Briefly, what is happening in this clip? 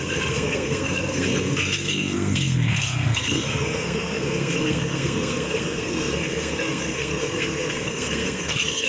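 Steady roar of a gas wok burner under frying rice, with a metal spatula stirring and scraping in a steel wok.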